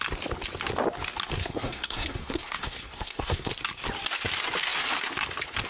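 Running footfalls pounding on dirt, with body-worn gear and the body camera rattling and knocking. About three and a half seconds in come scraping and knocking against a wooden fence as the runner grabs and climbs it.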